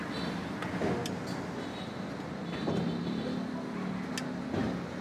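Steady street traffic noise of passing motor vehicles, with a few sharp clicks and knocks.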